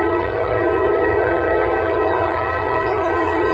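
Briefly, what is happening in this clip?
Locomotive air horn sounding for a grade crossing.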